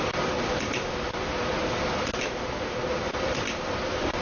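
Three faint pairs of quick, sharp clicks about a second and a half apart, over quiet room tone with a faint steady hum.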